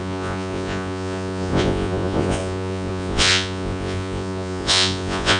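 Plastic screen bezel of a Gateway NV55C laptop being pried off by hand, its clips popping loose: a few soft ticks, then several sharp snaps in the second half.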